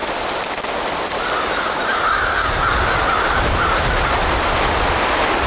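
Birds calling harshly, a run of calls lasting about two and a half seconds near the middle, over a steady low rumble.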